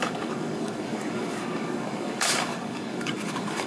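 Low background hiss with faint clicks of blister-carded die-cast cars being handled on a display rack, and one sharp plastic clack a little past halfway.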